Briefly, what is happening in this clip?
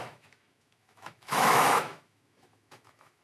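Steel notched trowel scraping through fresh adhesive mortar on the wall, combing it into ridges.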